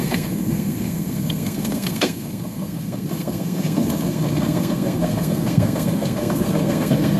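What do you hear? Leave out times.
Miniature railway train running, heard from a riding car: a steady rumble of wheels on the track with occasional sharp clicks.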